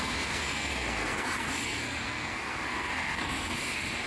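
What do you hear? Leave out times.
Road traffic: cars and a minibus passing on wet asphalt, tyres hissing and engines running. The noise swells and fades as vehicles go by.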